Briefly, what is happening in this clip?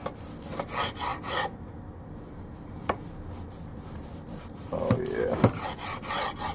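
A knife sawing through a smoked London broil (top round) on a cutting board, in about four short rounds of back-and-forth slicing strokes with pauses between. A couple of single sharp clicks, of the blade or fork against the board, fall in the pauses.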